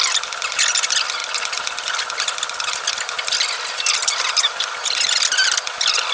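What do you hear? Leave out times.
Pen-plotter robot's stepper motors running with a steady whine of several tones, broken by long stretches of fast, crackly ticking as the XY gantry moves the marker quickly about the paper.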